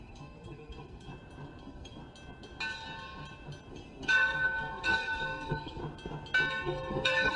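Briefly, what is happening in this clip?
Steam locomotive bell, on the Calumet & Hecla 0-6-4T tank engine Torch Lake, ringing with steady repeated strokes as the engine runs.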